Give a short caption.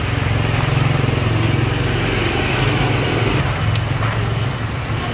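A running engine's steady low hum.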